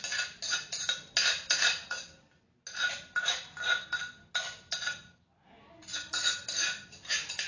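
A metal spoon scraping and clinking against the inside of a clay mortar in quick strokes, about four a second, coming in three runs with short pauses between them, a faint ringing note under the strokes.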